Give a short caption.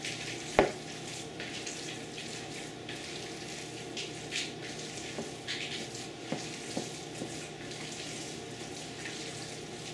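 Hands squishing and kneading a moist mixture of flaked gar fish and breadcrumbs in a plastic bowl: a steady soft crackle and squelch, over a faint steady hum.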